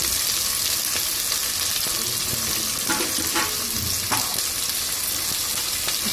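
Freshly added chopped onions sizzling in hot oil in a pot as they begin to fry, stirred with a steel ladle. The ladle knocks against the pot a few times.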